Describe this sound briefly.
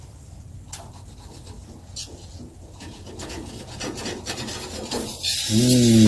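Knife and fork scraping and clicking against a metal pizza tray as a grilled pizza is cut into slices.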